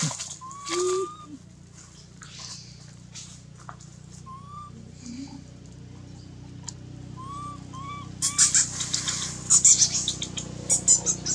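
A few short chirping calls, each rising then falling in pitch, then a loud, dense run of clicks and rustles from about eight seconds in.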